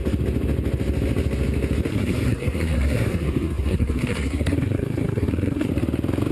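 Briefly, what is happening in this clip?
A sport quad's engine runs under load on a dirt trail, heard close up from the machine. Its note rises and drops in steps with throttle and gear changes, over a continuous clatter and rattle from the rough ground.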